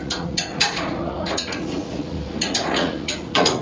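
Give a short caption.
Irregular light clicks and knocks of a metal canopy bracket tube being handled and fitted against an electric vehicle's metal body.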